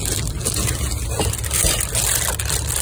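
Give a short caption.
Clear plastic packaging crinkling and rustling as it is handled, in irregular crackles.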